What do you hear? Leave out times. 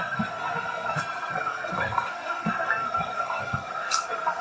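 Shallow river running over stones, a steady babble and gurgle of water.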